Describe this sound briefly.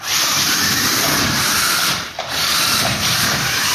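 Toy RC rock crawler's small electric motor and plastic gearbox whirring and grinding as it drives. The pitch rises and falls as it speeds up and slows.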